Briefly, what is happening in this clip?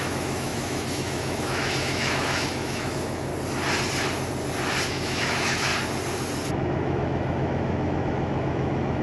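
Compressed-air blow gun hissing in repeated short bursts as it blows out a lube oil filter element, over the steady drone of running engine-room machinery.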